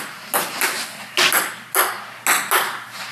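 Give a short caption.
Table tennis rally.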